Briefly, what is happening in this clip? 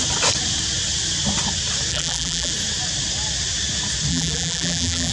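Steady chorus of insects, a continuous high buzzing hiss.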